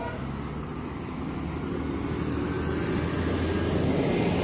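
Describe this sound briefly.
Road traffic on a city street: a steady drone of car engines and tyres.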